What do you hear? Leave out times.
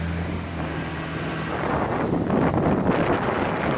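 Small flight-deck utility vehicle running as it drives past: a steady low engine hum.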